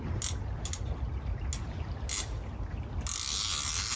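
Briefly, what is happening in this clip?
Centrepin reel's ratchet giving a few single clicks.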